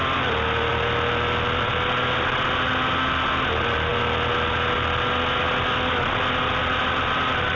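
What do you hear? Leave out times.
Honda CBR250RR's 250 cc inline-four engine at high revs under racing load. Its note rises and falls with the throttle and breaks off sharply several times, at gear changes. Heavy wind rush on the onboard microphone runs under it.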